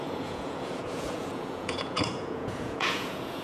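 Hand coffee grinders being set down on a wooden tabletop: a few light clicks a little over one and a half seconds in, then a single knock about a second later, over faint room tone.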